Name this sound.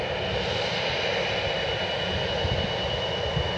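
jet engine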